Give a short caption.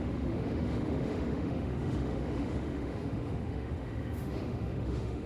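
Milan M1 metro train pulling into an underground station: a steady rumble of wheels and running gear that swells as the train comes in alongside the platform.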